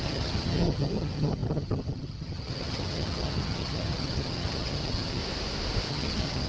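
Heavy storm surf breaking and washing over rocks, a steady roar of water, with strong wind buffeting the microphone in gusts about a half to two seconds in.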